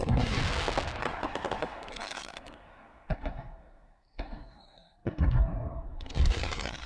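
Aerial fireworks: several deep booms of shells bursting, the first and last followed by dense rapid crackling. A short falling whistle sounds about halfway through.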